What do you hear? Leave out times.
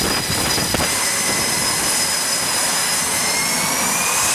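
F/A-18 fighter jet engines running on a carrier flight deck, a loud rush with a high whine that rises and falls.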